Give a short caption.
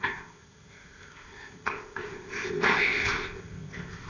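Ice hockey pucks being shot on an outdoor rink.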